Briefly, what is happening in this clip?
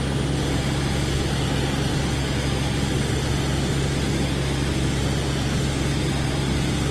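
A John Deere lawn tractor's engine, just started, running with its speed rising and falling.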